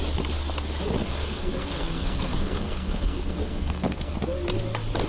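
Off-road electric scooter being ridden along a dirt trail: a steady motor hum whose pitch steps up about five seconds in, with tyre rumble and scattered clicks and knocks from the rough ground.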